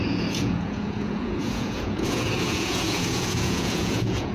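A cat hissing: one steady hiss starting about two seconds in and lasting about two seconds.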